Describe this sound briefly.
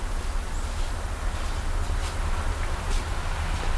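A steady low rumble with a few faint knocks and footsteps as a person walks away and comes back.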